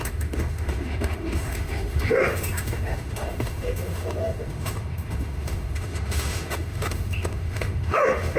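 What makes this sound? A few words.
dog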